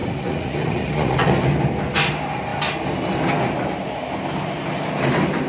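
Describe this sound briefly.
A 500-litre concrete mixer, its drum belt-driven by a 7.5 hp induction motor, running on its trial test: a steady mechanical clatter from the turning drum and drive.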